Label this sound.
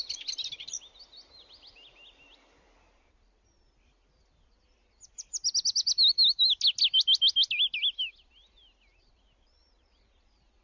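bird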